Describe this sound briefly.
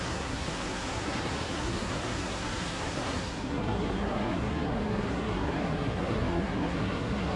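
Fast, swollen stream rushing as whitewater over rocks and the stone foundations of an old water mill, a steady loud rush of water.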